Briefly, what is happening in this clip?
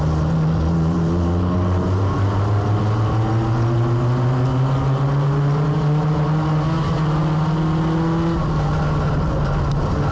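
Mini stock race car's four-cylinder engine, heard loud from inside the cockpit at a fairly steady pitch.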